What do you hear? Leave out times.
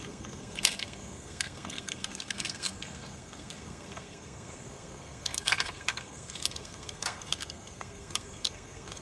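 Chopsticks clicking and tapping against a blue enamel camp plate as side dishes are placed beside the rice, in short scattered taps, some in quick clusters. A steady high-pitched drone runs beneath.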